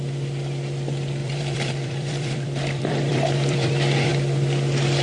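Steady low hum of an idling game-drive vehicle's engine, with faint crackles and a single knock about three seconds in.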